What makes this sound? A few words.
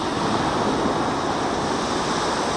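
ocean waves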